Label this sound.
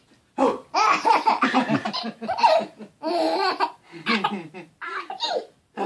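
baby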